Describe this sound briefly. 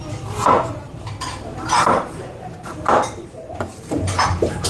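Cleaver chopping bitter gourd on a wooden chopping board.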